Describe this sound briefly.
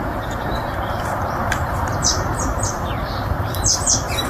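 Small birds chirping, many short high chirps scattered throughout, over a steady low background rumble.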